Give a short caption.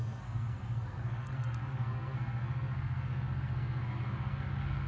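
Diesel locomotives of an approaching freight train: a low, steady engine drone that slowly grows louder.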